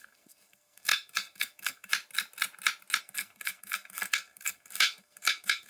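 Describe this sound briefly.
Chef's knife chopping celery stalks on a wooden cutting board.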